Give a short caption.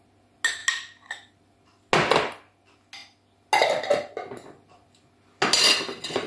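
Metal spoon clinking and scraping against a glass mayonnaise jar and the salad bowl, in about five short bursts as mayonnaise is scooped out and dropped onto the salad.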